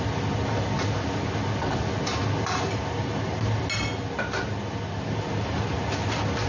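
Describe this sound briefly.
A metal spatula and ladle stirring and scraping in a steel wok while stir-frying.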